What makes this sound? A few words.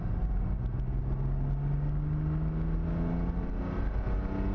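car engine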